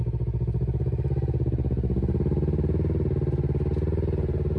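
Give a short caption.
Kawasaki Ninja 300's 296 cc parallel-twin engine idling through an Akrapovic slip-on exhaust, a loud, steady, evenly pulsing note.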